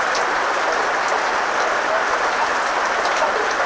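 Heavy rain falling steadily on a road and foliage, an even hiss with a few sharper drop ticks scattered through it.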